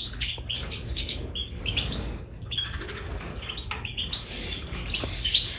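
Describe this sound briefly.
European goldfinches (Major goldfinch colour mutations) twittering and calling in an aviary: many short chirps throughout.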